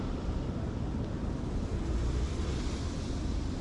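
Steady, even roar of wet city street traffic, with a deep rumble of wind on the microphone.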